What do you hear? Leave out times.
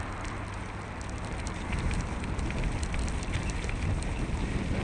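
Wind buffeting the microphone of a camera carried on a moving bicycle, with the rumble and rattle of the bike rolling over rough paving.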